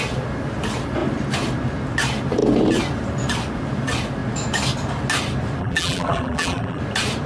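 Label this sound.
wok spatula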